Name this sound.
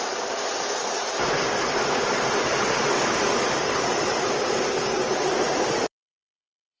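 jet engine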